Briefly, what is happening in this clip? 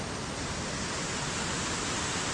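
Steady rushing noise with no distinct events.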